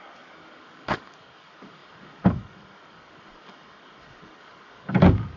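Two sharp knocks, about one second and two and a half seconds in, then a heavier, longer thump near the end, the loudest of the three.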